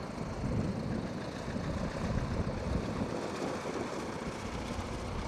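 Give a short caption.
Aircraft engine noise: a steady drone with a thin, steady high whine over it.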